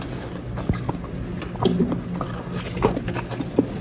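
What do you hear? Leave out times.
Close-miked eating sounds: soft chewing, biting and lip-smacking, as scattered faint clicks.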